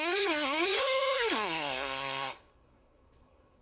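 A trumpeter's buzzed lip tone, with the compression done by the tongue rather than by tightened lips. A loud buzzing note wavers, sweeps up to its highest pitch about a second in, then drops to a low note that is held until it stops sharply about two and a half seconds in.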